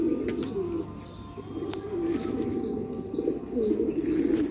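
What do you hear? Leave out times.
A flock of domestic fancy pigeons cooing continuously in low, overlapping burbling calls.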